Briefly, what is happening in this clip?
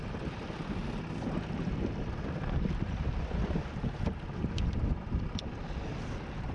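Wind rumbling and buffeting on the microphone, over the steady running of the boat's outboard motor at trolling speed.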